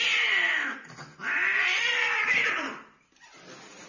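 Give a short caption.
Female cat caterwauling while being mated.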